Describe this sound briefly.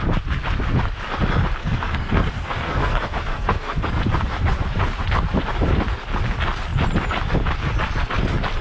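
Wind rumbling on the microphone of a camera carried by a runner, mixed with the footsteps of several people running on a dirt path.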